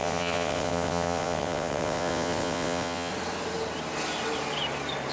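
Car driving along a narrow lane, heard from inside the cabin: a steady engine hum with road noise. A few short high chirps come about two-thirds of the way through.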